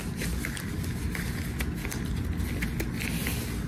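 Blue disposable exam gloves being pulled onto the hands: faint rustling with scattered small snaps and clicks over a steady low room hum.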